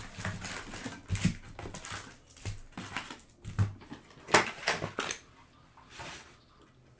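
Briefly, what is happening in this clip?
Trading-card packs being handled and pulled from a cardboard box: the pack wrappers crinkle and rustle, with irregular taps and scrapes of cardboard and packs set down on the table.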